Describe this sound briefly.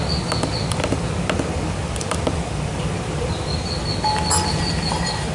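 Ducklings settled in a wicker basket, giving a few faint, sparse ticks and soft peeps over a low steady room hum.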